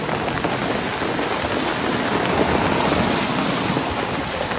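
Heavy rain falling on an umbrella held overhead and on the wet street, a steady dense hiss that swells a little midway.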